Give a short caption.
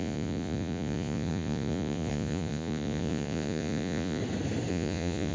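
Double-stack intermodal well cars rolling steadily past on curved track: a continuous rumble and clatter of steel wheels on the rails, with some high-pitched squeal from the wheel flanges.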